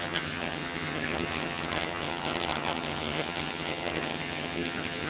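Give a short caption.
Shallow pool water splashing as a small child crawls and kicks through it, over a steady rush of running water.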